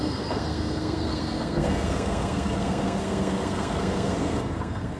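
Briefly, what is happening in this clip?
Rear-loading garbage packer truck running its hydraulic compaction cycle: the engine and hydraulic pump run steadily while the packer plate sweeps through the hopper, with a few sharp knocks and clanks.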